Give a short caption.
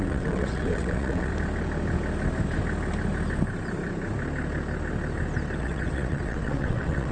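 A vehicle engine idling steadily.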